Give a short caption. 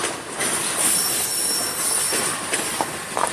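Freight train of tank cars rolling past and away: steel wheels squeal high on the rails, with scattered clicks and knocks from wheels and couplers under the rolling rumble.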